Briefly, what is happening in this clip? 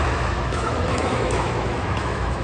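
Indistinct background chatter over a steady low hum, with a few sharp clicks scattered through.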